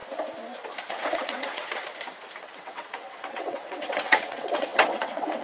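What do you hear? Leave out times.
A flock of Vouta pigeons cooing together in an enclosed loft, with many scattered sharp clicks and the occasional flutter of wings.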